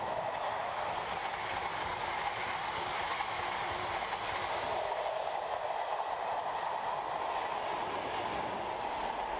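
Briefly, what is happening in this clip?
Two Class 50 diesel locomotives, each with an English Electric 16-cylinder engine, approaching and passing close with a Class 720 electric unit in tow.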